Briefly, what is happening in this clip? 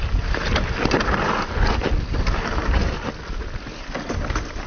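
Mountain bike riding down a rough dirt trail, heard from the bike: tyres running over loose earth and roots with many quick rattles and knocks from the bike, over a low rumble.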